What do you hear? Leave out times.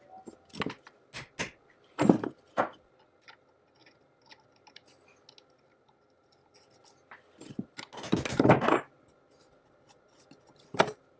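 Steel and cast-iron parts of an antique lathe's slide rest being handled and fitted together by hand: scattered clinks, taps and knocks of metal on metal.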